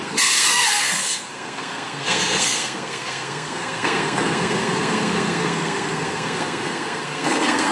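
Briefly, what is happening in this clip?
CCC LET2 front-loader garbage truck working a dumpster.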